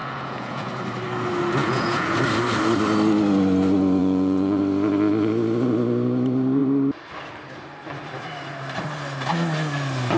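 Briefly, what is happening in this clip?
Citroën DS3 rally car engine revving hard, its pitch climbing and dropping through gear changes and lifts for corners.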